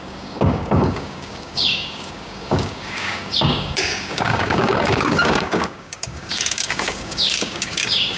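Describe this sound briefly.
Tool and handling noise as a very tight alternator mounting bolt is worked loose: scattered metal clicks and knocks.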